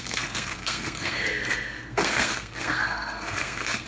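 Packaging being handled in a subscription box: rustling and crinkling, with light knocks and one sharper knock about halfway through.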